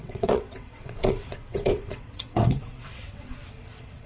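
Large tailor's shears cutting through cotton fabric: four snips about two-thirds of a second apart, each ending in a sharp click as the blades close. Softer handling of the cloth follows.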